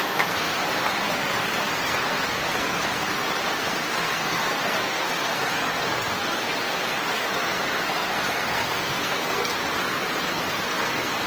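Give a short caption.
Heavy rain falling steadily on roofs and puddled ground, with water running off the roof edges.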